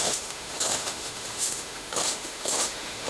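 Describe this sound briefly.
Footsteps crunching on loose gravel and the handling of a boat's tow line, heard as irregular short crunches and clicks.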